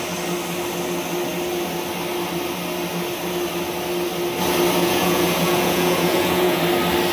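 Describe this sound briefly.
Single jersey circular knitting machine running.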